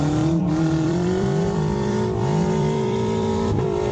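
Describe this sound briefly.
Off-road 4x4 engines revving hard and held at high revs while the wheels spin in deep mud, the revs dropping briefly and climbing again several times.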